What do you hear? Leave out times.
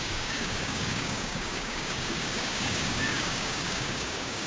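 Wind buffeting the microphone outdoors: a steady rushing noise with a gusty low rumble that rises and falls.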